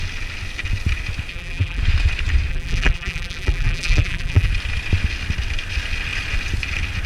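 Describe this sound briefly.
Specialized Stumpjumper mountain bike running fast down a gravel forest trail: a steady low rumble of tyres over dirt and stones with frequent sharp clicks and rattles from the bike.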